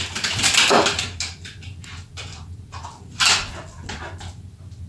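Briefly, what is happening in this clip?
A small dog's claws clicking, scrabbling and skidding on a tiled floor as it dashes about in a frenzy.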